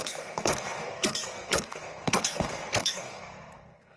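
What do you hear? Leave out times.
Gunfire at a shooting range.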